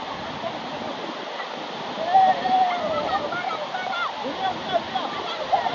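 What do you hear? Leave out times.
Waterfall pouring into a plunge pool, a steady rush of water.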